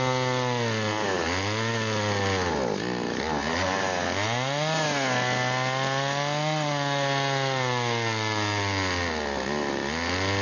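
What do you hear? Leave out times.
Jonsered 535 two-stroke chainsaw cutting through a log at full throttle.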